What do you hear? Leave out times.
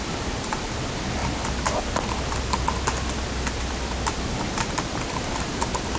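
Computer keyboard typing: scattered, irregular faint keystrokes over a steady low hiss.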